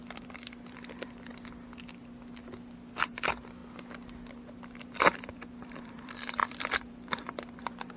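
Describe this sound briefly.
Plastic wrapper of a baseball card pack crinkling and tearing as it is ripped open and the cards are worked out of it. It comes in scattered crackles.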